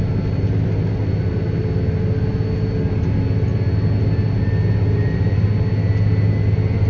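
Case IH combine's diesel engine running under heavy load in fourth gear while climbing a grade, a steady deep drone with a faint whine that slowly rises in pitch through the second half. The engine is labouring: it doesn't really like fourth gear pulls.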